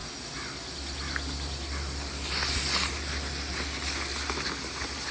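Outdoor rural ambience: short bird calls over a low steady hum that comes in about a second in.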